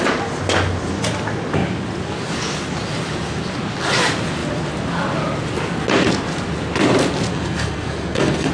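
Three sharp knocks as taped, brick-like packages are set down on a glass tabletop, the first the loudest. Before them comes a short rustle of jacket fabric.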